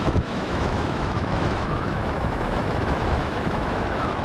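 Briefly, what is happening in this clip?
Wind rushing over the onboard camera of a radio-controlled model Twin Otter in flight, with the whine of its twin propeller motors rising and falling in pitch.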